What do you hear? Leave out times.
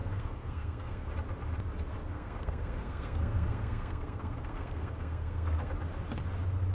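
A steady low rumble with a faint hiss above it, even throughout.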